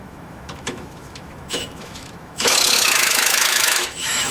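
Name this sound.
impact wrench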